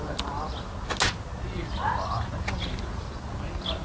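A dog chewing a torn plastic beach ball: one sharp crack of plastic about a second in and a few fainter clicks, over a low steady rumble.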